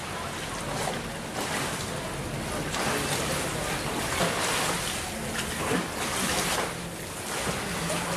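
Canal water lapping and splashing against a gondola, with wind rushing over the microphone and a faint low hum coming and going.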